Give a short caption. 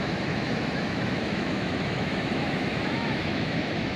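Sea surf breaking steadily on a sandy beach, a continuous wash of noise, with faint distant voices of people on the beach.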